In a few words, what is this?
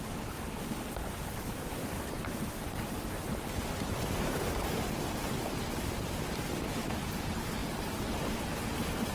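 falling snow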